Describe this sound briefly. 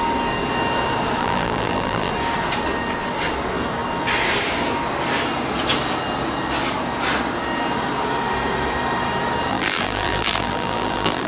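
Steady workshop background hum with a faint steady tone, broken by a few short knocks and clatters from someone moving about.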